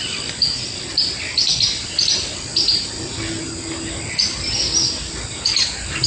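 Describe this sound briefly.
Birds chirping in garden trees.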